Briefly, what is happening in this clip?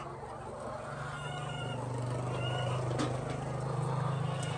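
A flock of white laying hens clucking and squawking.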